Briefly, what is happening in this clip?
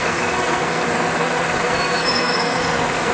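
Hattersley warping machine running steadily.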